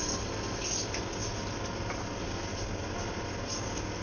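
Steady low machine hum of kitchen equipment, with a few faint soft rustles.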